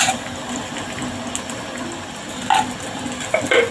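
Spiced chicken broth simmering in a wok, a faint steady bubbling, with a brief rustle at the start and a few short, sharp clicks and taps near the end.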